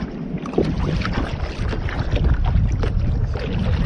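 Wind buffeting the microphone in a steady low rumble, over water lapping and splashing irregularly against a kayak's hull.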